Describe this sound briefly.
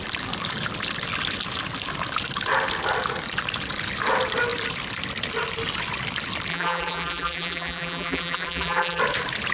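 Steady trickling and splashing of water from a stoneware-jar garden fountain falling into its small pond.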